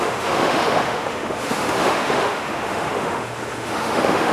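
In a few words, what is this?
waves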